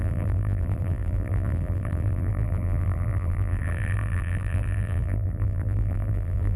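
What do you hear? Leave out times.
Wind buffeting the microphone of a bicycle-mounted GoPro camera while riding, a loud steady low rumble.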